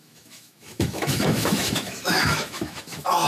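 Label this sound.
breathing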